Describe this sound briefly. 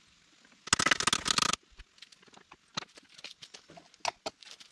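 Hand work inside a tractor cab.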